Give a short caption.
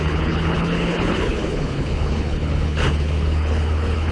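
A procession of diesel farm tractors driving past one after another, their engines running steadily at road speed, a low drone that swells and fades as each tractor goes by.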